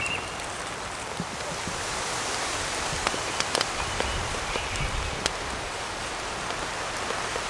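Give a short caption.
Steady rain falling on the lavvu tent overhead: an even hiss with scattered sharp drop ticks.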